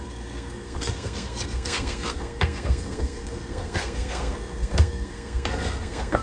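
Silicone spatula scraping and tapping on an electric griddle's cooking plate while pancakes are lifted and turned: a few soft knocks and scrapes.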